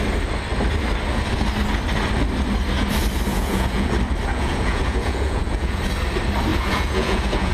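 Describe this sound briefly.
Freight train of gondola cars rolling past close by: steel wheels rumbling steadily on the rails, with irregular clanks and clatter throughout.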